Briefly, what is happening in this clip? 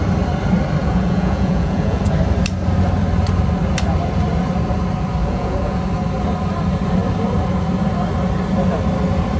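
Steady low roar of the noodle cart's gas burner under a big pot of boiling water.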